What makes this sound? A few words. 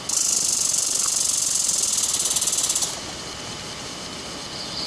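hiss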